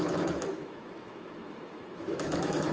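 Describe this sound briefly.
Sewing machine running steadily as it stitches a seam joining two layers of cloth.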